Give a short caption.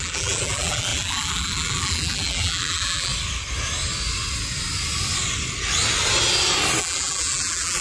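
Syma X5 quadcopter fitted with aftermarket propellers, its small motors and props whining in flight with the pitch sweeping up and down as the throttle changes.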